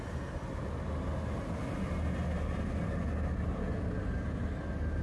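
Orange fuel tanker truck driving past on an asphalt road: a steady deep rumble of engine and tyres that swells slightly as it comes alongside.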